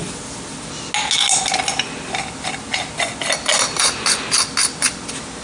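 Stainless-steel brake fluid reservoirs and their knurled caps clinking against each other as they are handled and a cap is fitted: a run of sharp metallic clinks with short rings, starting over half a second in and stopping about a second before the end.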